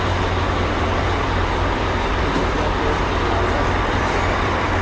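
Idling bus engine: a steady low hum under broad mechanical noise, with a few faint clicks.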